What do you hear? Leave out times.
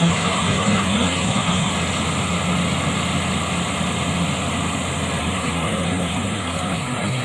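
Mini tracked rice combine harvester's engine running steadily while the machine cuts and threshes standing rice.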